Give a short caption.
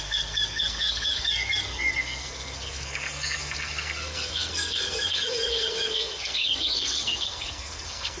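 Eurasian wryneck singing.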